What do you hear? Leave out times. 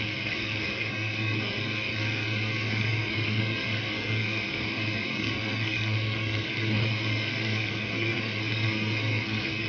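Motorboat running at speed: a steady low engine drone mixed with the rush of churning wake water.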